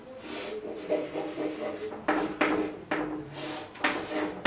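Chalk scratching on a blackboard in a series of short, separate strokes while lines and a small zigzag are drawn.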